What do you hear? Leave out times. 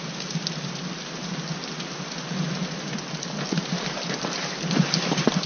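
Meltwater dripping steadily off a snow-laden roof, sounding like rain.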